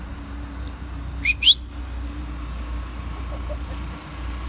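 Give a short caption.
Steady low wind rumble on the microphone while cycling.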